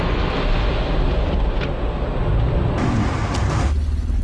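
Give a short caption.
A BMW sedan being drifted through a bend: a dense rush of engine and tyre noise, heaviest in the lows.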